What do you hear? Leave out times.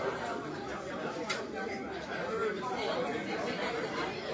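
Indistinct chatter of many people talking at once in a large room.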